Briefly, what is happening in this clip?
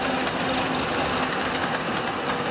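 Passenger train hauled by a Czech-built T669 diesel locomotive running past, with a steady rumble.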